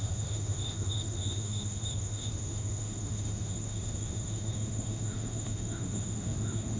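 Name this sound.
insects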